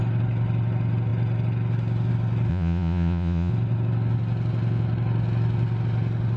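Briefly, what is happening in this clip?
Heavy demolition machine's diesel engine running steadily at an even pitch, with a strong low hum.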